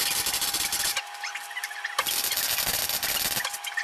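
Electric arc welding on steel: two crackling welds of a second or so each, the first stopping about a second in and the second starting just after two seconds and stopping near the end. A steady hum is heard in the gap between them.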